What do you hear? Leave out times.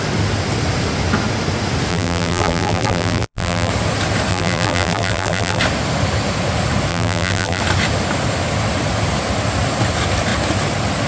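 Machete working bamboo: scraping and rubbing in short spells.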